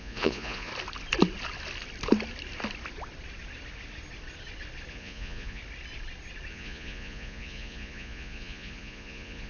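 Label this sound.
water splash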